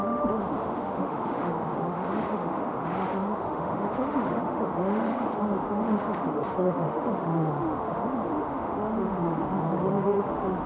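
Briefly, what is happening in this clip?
Voices talking almost without pause over the low, steady running noise of an ES1P Lastochka-Premium electric train pulling slowly into the platform.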